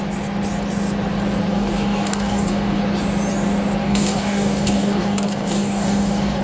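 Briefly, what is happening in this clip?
Aerosol spray-paint can hissing in short repeated bursts as white outlines are sprayed on, over a steady low hum.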